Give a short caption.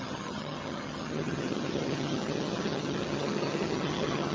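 Diesel engine of a mobile crane running steadily under load while it lifts a concrete bridge girder.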